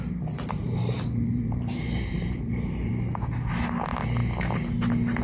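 Footsteps and camera-handling noise: scattered light clicks and scuffs over a low, steady background rumble.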